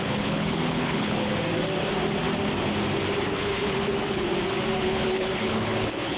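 Heavy rain pouring steadily: a dense, even hiss of rain on rooftops.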